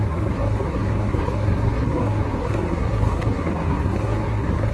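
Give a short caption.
Sonalika Sikandar DI 50 RX tractor's diesel engine running steadily while it powers the hydraulic tipping trailer, the bed rising.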